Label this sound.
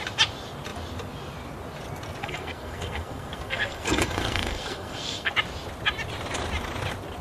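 birds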